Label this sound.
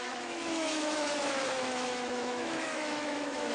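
race car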